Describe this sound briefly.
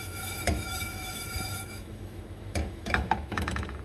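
Metal pressure cooker and its lid being handled.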